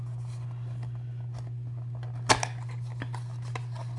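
Cosmetic product packaging being handled and opened: one sharp click about two and a half seconds in, then a softer one just after, with a few faint ticks, over a steady low hum.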